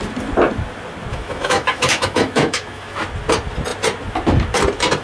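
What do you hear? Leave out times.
Steel belt-grinder parts being handled and fitted together by gloved hands: scattered small metal clicks and knocks.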